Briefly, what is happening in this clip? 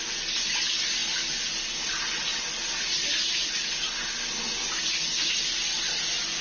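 A bathroom sink faucet runs steadily.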